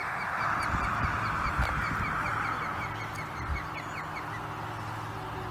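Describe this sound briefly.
Steady wind noise ahead of a thunderstorm, with a few low thumps of gusts hitting the microphone.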